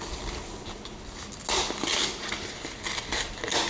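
A cardboard chocolate-bar box being pulled open and its paper-and-foil-wrapped bar slid out. Two sharp cardboard snaps, one a little before halfway and one near the end, with paper crinkling between them.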